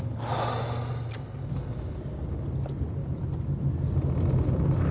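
Steady low engine and road rumble of a moving car heard from inside the cabin, growing louder after about two seconds. A short breathy sound comes about half a second in.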